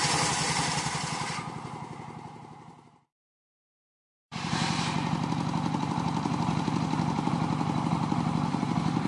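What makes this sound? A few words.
sawmill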